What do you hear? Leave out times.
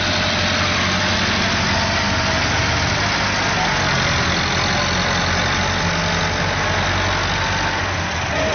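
Diesel tractor engines, including a Massey Ferguson 385, running steadily and loudly as the tractors drag levelling blades through loose soil.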